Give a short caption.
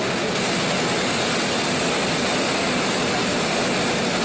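1925 Gardner 4T5 four-cylinder oil engine running steadily at a loud, even level.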